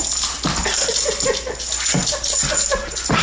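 Greyhound whimpering in excited play, a quick run of short pitched notes, with several sharp thumps as it lunges and snaps at a wand toy.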